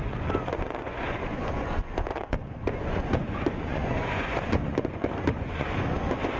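Aerial firework shells bursting overhead, with many sharp cracks and dense runs of crackling from the glittering stars.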